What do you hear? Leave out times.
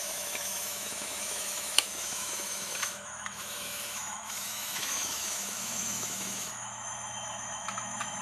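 Electric motors and plastic gearing of a toy remote-control bulldozer whirring as it is driven.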